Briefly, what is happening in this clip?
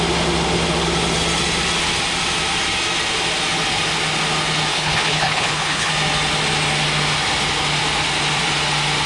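Large band sawmill running steadily, its blade ripping lengthwise through a thick mahogany log, over a steady motor hum.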